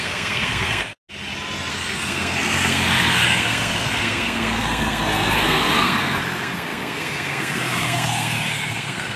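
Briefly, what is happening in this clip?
Trucks and motorcycles driving past close by on a highway: several pass-bys swell and fade.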